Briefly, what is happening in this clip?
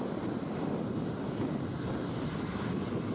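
Boeing 787 airliner's jet engines running at low power as it taxis, a steady even noise, with wind buffeting the microphone.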